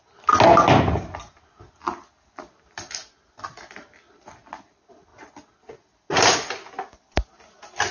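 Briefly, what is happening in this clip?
Footsteps on old wooden floorboards and scattered loose boards and debris: irregular light knocks and scuffs.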